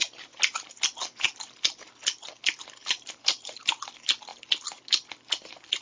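Close-miked chewing of a mouthful of rice, with wet lip-smacking clicks in a steady rhythm of about two and a half a second.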